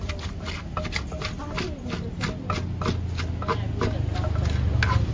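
Wooden pestle knocking in a clay mortar, several quick, uneven knocks a second, as green papaya salad is pounded and mixed.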